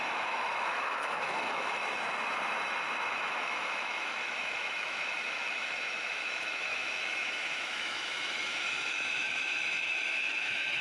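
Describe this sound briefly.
Acco rear-loader garbage truck running at slow speed.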